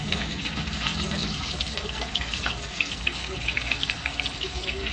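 Chicken wings frying in hot oil in a wide pan, a steady dense sizzle with many small crackles as more pieces are laid into the grease.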